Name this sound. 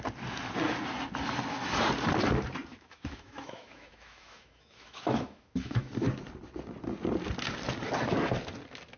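plastic bag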